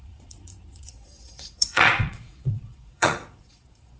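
Handling clatter of small plastic sewing parts, a bobbin and thread spool, at a sewing machine's bobbin winder: about five sharp clicks and knocks, the loudest about two seconds in.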